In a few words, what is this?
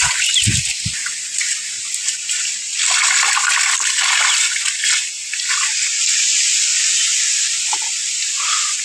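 splashing water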